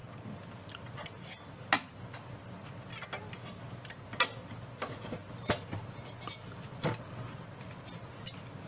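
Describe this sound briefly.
Light metallic clicks and taps, about half a dozen sharp ones spread unevenly, from a painted metal dial backing plate being fitted into a valve radio chassis and handled with a screwdriver.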